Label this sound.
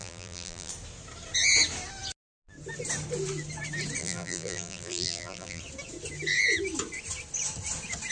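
chicken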